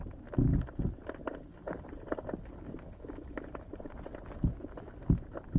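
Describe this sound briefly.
Muffled underwater water noise picked up by a submerged camera.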